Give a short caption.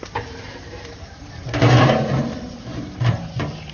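Mutton frying in a huge metal cooking pot, stirred with a long metal ladle.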